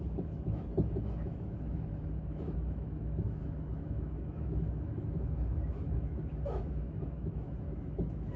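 Regional train running on the line, heard from on board: a steady low rumble with a faint hum and a few scattered clicks from the wheels on the track.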